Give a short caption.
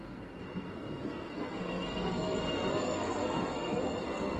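A tram pulls in, its traction motors whining in several tones that glide up and down while the wheels squeal on the rails.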